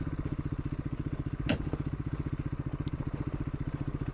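Motorbike engine running steadily at low revs, with an even, rapid beat. One short click about one and a half seconds in.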